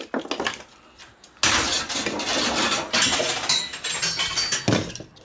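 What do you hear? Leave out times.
Scrap metal and appliance parts being handled and dropped in the back of a van.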